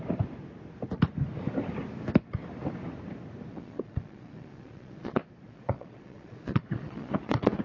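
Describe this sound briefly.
Aerial fireworks display.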